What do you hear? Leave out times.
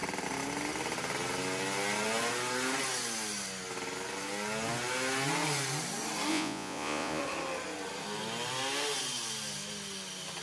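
1972 MZ 250 RE factory racing motorcycle's two-stroke engine being warmed up on a stand, revved in repeated throttle blips so the pitch rises and falls again and again.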